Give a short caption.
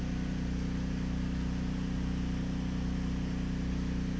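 Portable gasoline generator of about 7000 running watts running steadily under load: a constant, loud engine drone with an even hiss on top.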